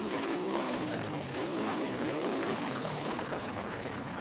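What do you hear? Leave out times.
Yamaha YZ450F four-stroke single-cylinder motocross engine, heard from a helmet camera, revving hard and dropping back over and over as the rider accelerates, shifts and rolls off around the track, with a couple of brief lulls.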